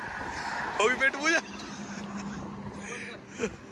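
Traffic passing on a highway, with wind on the microphone and a low steady hum from about one and a half seconds in until shortly before the end.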